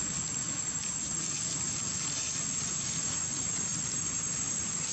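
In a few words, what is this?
ambience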